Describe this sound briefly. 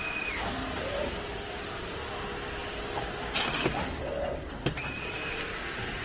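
Carton sealing line and its roller conveyors running steadily as a taped carton rides along the rollers, with scattered sharp clacks and knocks.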